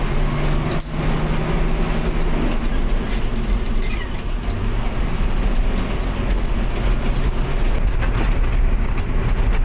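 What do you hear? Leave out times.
Logging truck's diesel engine running under way, heard from inside the cab.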